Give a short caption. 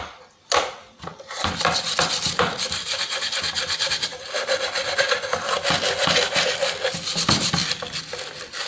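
A metal scouring pad scrubbing the grimy, wet plastic housing of a Black & Decker belt sander in quick back-and-forth strokes, a continuous scratchy rubbing.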